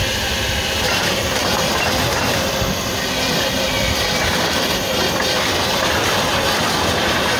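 John Deere forest harvester working: its engine running steadily, with scattered metallic clanks and rattles from the machine.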